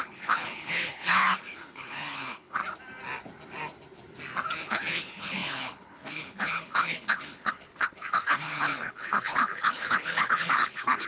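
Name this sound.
duck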